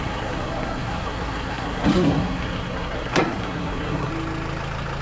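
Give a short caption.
Kubota L-series compact tractor's diesel engine running steadily while the front-end loader is raised, curled and lowered.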